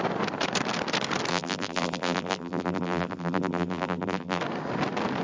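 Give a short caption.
Steady rush of a moving passenger train heard from an open carriage window: wind buffeting the microphone over the running noise of the train on the track.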